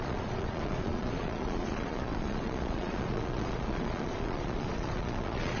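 A steady, even hiss of noise with no distinct events.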